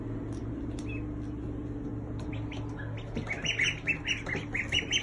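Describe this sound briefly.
Ducklings peeping.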